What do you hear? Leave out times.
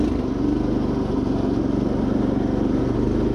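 Predator 212 single-cylinder engine on a riding mower running steadily under load as the mower drives along a trail, its pitch wavering a little with the throttle.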